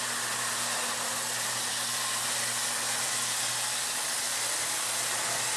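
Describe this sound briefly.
Marx 333 die-cast toy steam locomotive and its lighted passenger cars running steadily around a loop of tinplate three-rail track. The electric motor whirs, the wheels run on the metal rails, and a steady low hum sits underneath.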